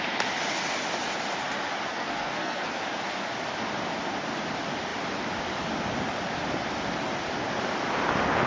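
Strong wind blowing across the microphone, a steady rushing noise that grows a little louder near the end.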